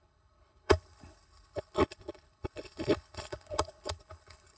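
Hand slapping and patting rounds of flatbread dough onto the inner wall of a clay tandoor oven: one sharp slap about a second in, then a quick run of pats near the end.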